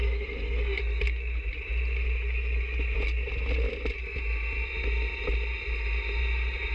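John Deere 1026R sub-compact tractor's three-cylinder diesel running under load while pushing snow with a snow pusher, a steady deep rumble with a steady high whine over it and scattered sharp clicks.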